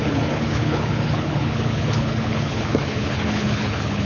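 Tobu bus running on wet roads in heavy rain, heard from inside the cabin: a steady low engine drone under a hiss of road and rain noise, with a single short knock about three seconds in.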